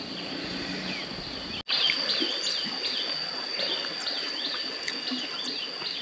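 Countryside ambience: a steady high-pitched insect drone with short chirps repeating about twice a second. It starts abruptly about one and a half seconds in.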